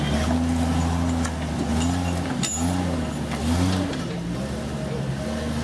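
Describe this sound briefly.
Jeep Cherokee XJ engine pulling under load up a rocky climb.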